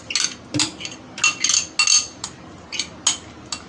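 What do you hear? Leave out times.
Irregular sharp metallic clinks and taps with a brief ring, around a metal cooking pot as yogurt is added to a besan-and-water mixture and worked in by hand.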